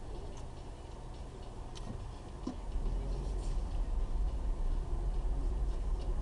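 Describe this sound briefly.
Low rumble of a car's engine and road noise heard from inside the cabin.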